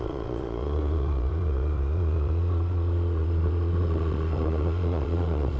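Motor scooter engine running steadily as the scooter is ridden along a road, heard as a steady low drone that grows slightly louder about a second in.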